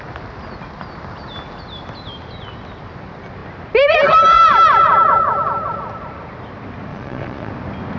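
A loud animal call starts suddenly about three and a half seconds in: a rising cry that wavers rapidly in pitch for about two seconds and fades away. Faint high chirps come before it.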